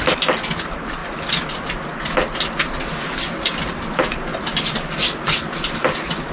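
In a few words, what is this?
water drip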